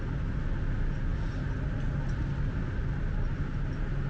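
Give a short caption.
Steady low rumble of background noise, with a few faint light clicks.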